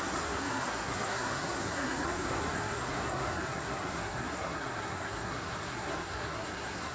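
Ocean surf breaking on a rocky shore: a steady wash of noise that swells a little about two seconds in and then eases.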